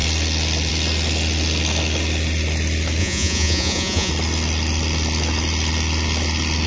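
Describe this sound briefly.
Fishing boat's engine running steadily under way, a deep, even drone that does not change speed, over the steady rush of water past the hull.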